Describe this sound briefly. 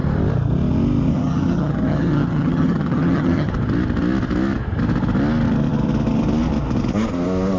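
KTM 250 EXC two-stroke dirt bike engine, heard close up from the bike, revving up and down on the throttle as it climbs a steep rocky trail. Its pitch rises and falls constantly.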